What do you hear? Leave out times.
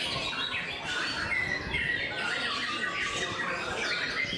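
White-rumped shama (murai batu) singing a dense, continuous run of varied whistles, trills and chattering phrases, with other caged songbirds singing at the same time.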